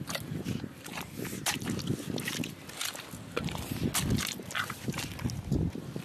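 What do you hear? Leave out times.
Hoe chopping into and levering up wet mud: irregular sharp strikes and wet squelches.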